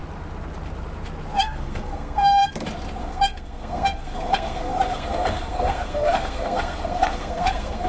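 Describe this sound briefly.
Fishing boat's engine running with a steady low hum.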